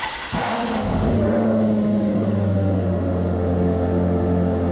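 Car engine running steadily at low revs: it comes up over the first second, then holds an even, deep drone with a slight waver.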